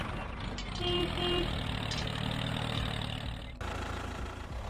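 Tractor engine running steadily, with two short horn toots about a second in; the engine sound changes abruptly about four seconds in.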